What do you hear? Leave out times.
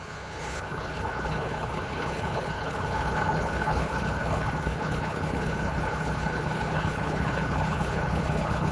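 Westinghouse WGen5300 portable generator's single-cylinder gasoline engine being pull-started by its recoil cord.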